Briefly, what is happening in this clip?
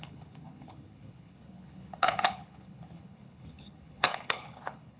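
Hard plastic Lego Duplo track pieces and bricks set down and pressed onto a plastic baseplate.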